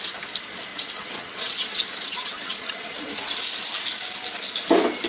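Egg-coated minced-chicken kababs deep-frying in hot oil in a pot: a steady high-pitched sizzle with fine crackling and popping, swelling and easing in waves.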